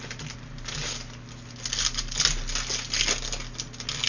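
Foil wrapper of a Panini Elite basketball card pack being torn open and crinkled by hand, in three or four crackly bursts.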